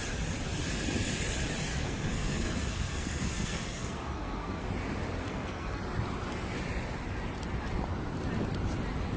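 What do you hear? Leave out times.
City street ambience.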